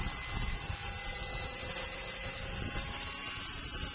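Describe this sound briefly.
Electric 600-size RC helicopter hovering low. Its electric motor and drivetrain give a steady high whine made of several held tones, over the low rumble of the spinning rotor blades.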